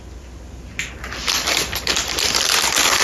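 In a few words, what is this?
paper wrapping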